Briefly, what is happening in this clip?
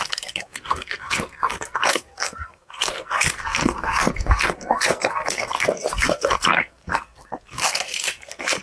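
A dog chewing crisp lettuce leaves: a fast run of wet crunches with short pauses.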